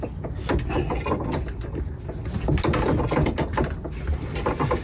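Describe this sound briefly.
Pliers clicking and knocking against brass compression fittings while the supply-hose nuts are tightened, with scattered handling knocks and rustles.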